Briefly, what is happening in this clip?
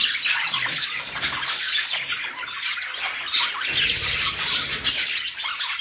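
A flock of budgerigars chattering and warbling without pause, a dense tangle of high chirps and calls.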